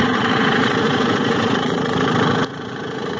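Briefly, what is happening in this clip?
1960s Mercury Merc 110 9.8 hp two-stroke outboard idling smoothly at low revs.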